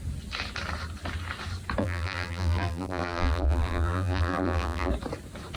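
Fingers crushing and crumbling blocks of soft, powdery chalk: a run of small dry crunches and crackles, busiest a little past halfway, where a few dull low thumps come in.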